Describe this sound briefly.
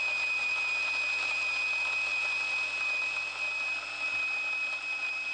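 Coffee beans rattling into the plastic hopper of a Raccea 60 mm flat-burr electric grinder.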